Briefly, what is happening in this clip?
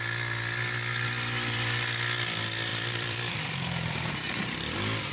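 TaoTao 150cc four-stroke ATV's single-cylinder engine running under way, its pitch rising and falling as the throttle is opened and eased off.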